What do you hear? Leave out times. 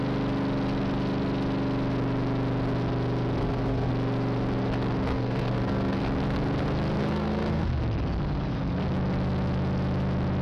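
Cobra roadster's V8 engine running steadily at cruising speed, heard from the open cockpit.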